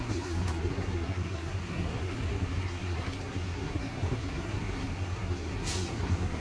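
Kadai paneer gravy simmering in a kadai on a gas stove: a steady bubbling hiss over a low steady hum, with a couple of brief sharp crackles, one near the start and one near the end.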